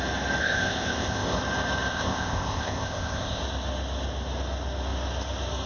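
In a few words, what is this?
diesel locomotive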